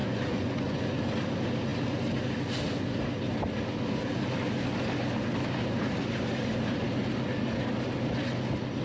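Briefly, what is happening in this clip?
Passenger train running at speed, heard from an open carriage doorway: a steady loud rumble and rattle of the coaches' wheels on the track.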